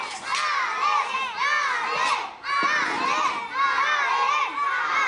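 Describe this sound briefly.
A crowd of children shouting and cheering, many high voices overlapping throughout. A few sharp knocks from the fighters' wooden practice polearms striking each other cut through the shouting.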